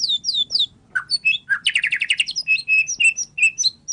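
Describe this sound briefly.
White-rumped shama (murai batu) singing.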